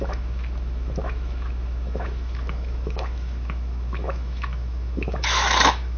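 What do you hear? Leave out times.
Soy milk sucked through a straw from a small paper drink carton.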